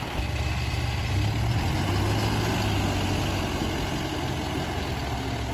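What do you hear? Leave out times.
John Deere 310K backhoe loader's diesel engine running.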